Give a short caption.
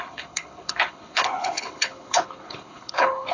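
Light metallic clicks and taps of channel-lock pliers working a steel brake caliper retaining spring, bending its lower end and seating it against the caliper; some clicks ring briefly.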